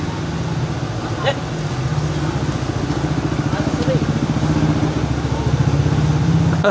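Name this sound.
engine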